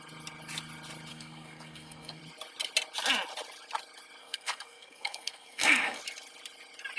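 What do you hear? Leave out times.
Small metal parts of a truck steering knuckle and brake assembly clinking and tapping as they are handled and fitted by hand, over a steady background hum.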